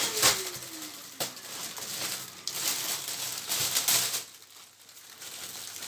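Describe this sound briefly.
Crinkling and rustling of plastic and paper wrapping as gift packets and a shiny foil bag are pulled open, with many quick snaps of the plastic.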